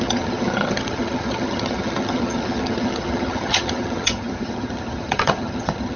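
Plastic clicks from a Dell Inspiron 1420 laptop's battery being unlatched and pulled out of its bay: two sharp clicks about half a second apart just past the middle, then a quick run of three clicks about a second later.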